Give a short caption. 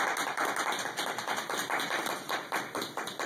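Small audience applauding, a few people clapping by hand.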